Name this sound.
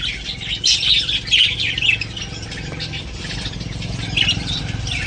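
budgie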